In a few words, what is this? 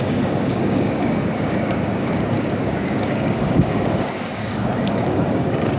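engine rumble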